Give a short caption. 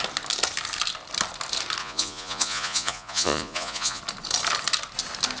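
Metal spoon stirring chopped food in a stainless steel bowl, with rapid, irregular clinks and scrapes of metal on metal.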